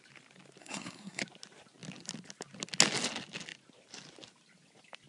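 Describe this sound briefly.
Handling noise.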